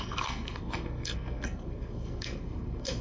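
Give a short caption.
Close-miked biting and chewing of tanghulu, candied tomatoes and grapes. The hard, glassy sugar shell cracks and crunches between the teeth in a rapid run of sharp crackles over the juicy fruit.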